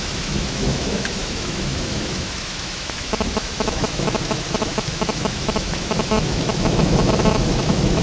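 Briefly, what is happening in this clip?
Steady rain falling and pattering on leaves and the wet ground.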